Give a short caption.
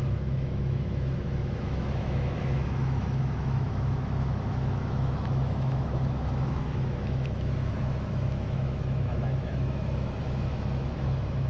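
Truck engine running steadily at a constant speed, driving the hydraulics of a truck-mounted knuckle-boom crane.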